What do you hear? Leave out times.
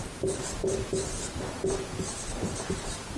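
Marker writing on a whiteboard.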